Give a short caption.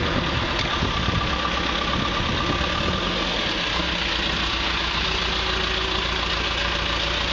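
John Deere 310SE backhoe loader's diesel engine running steadily at idle.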